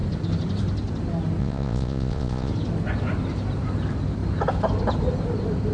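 Hen clucking: a quick run of three or four short clucks about three-quarters of the way through, with a few faint high peeps from her chicks earlier, over a low steady hum.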